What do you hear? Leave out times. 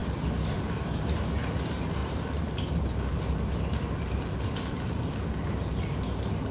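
Raindrops dripping into a basement: scattered, irregular drips over a low, steady rumble.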